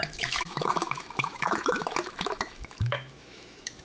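Red wine being poured, a splashing pour that dies away about three seconds in.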